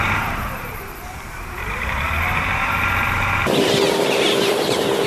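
An engine running steadily, its pitch sagging and then climbing again. A little over halfway through it cuts off abruptly into a different ambience: a steady hum with many short bird chirps.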